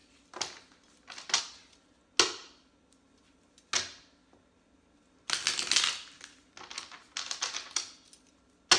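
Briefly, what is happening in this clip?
A deck of tarot cards being shuffled and cut by hand.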